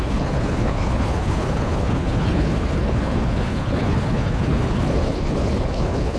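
BMW R 1200 RS motorcycle riding at road speed: a steady rush of engine, tyre and wind noise over the camera microphone, the boxer twin's rumble underneath the wind.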